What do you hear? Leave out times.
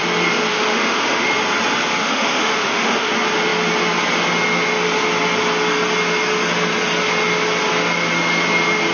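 Hoover WindTunnel upright vacuum cleaner running steadily while it is pushed over carpet: an even rush of air with a steady high whine from the motor.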